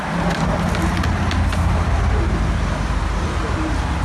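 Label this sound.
vehicle engine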